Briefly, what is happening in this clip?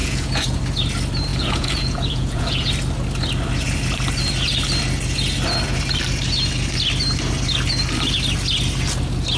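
Small birds chirping in many short, high notes over a steady low hum, with cattle drinking at a water trough.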